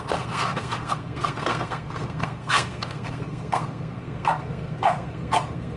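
Handling noise from a small metal fuel bottle and a box of matches: a run of about ten sharp clicks and taps, the later ones about every half second, stopping shortly before the end.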